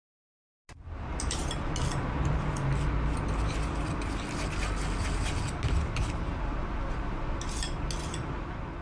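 Light clinks and clicks of small hard objects, glass or metal, over a steady low rumble of room noise; it starts suddenly about a second in and fades out near the end.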